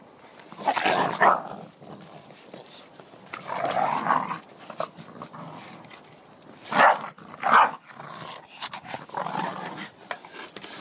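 A blue Staffordshire bull terrier and a brindle dog growling and barking in several loud, irregular bursts while play-fighting over a stuffed toy tiger.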